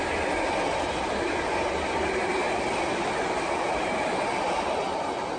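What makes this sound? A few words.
freight train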